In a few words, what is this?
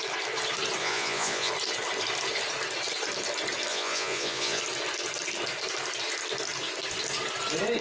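frying fish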